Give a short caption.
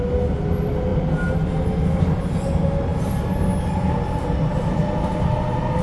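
SMRT C751B electric train heard from inside the carriage.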